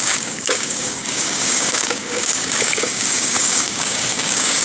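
Leaves and stems rustling and crackling close against the phone as it moves through leafy plants, in scattered sharp crackles over a steady high hiss.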